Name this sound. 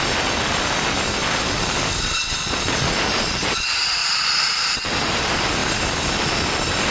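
angle grinder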